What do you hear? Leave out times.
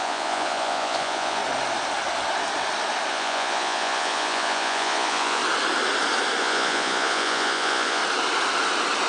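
River water rushing over a low weir.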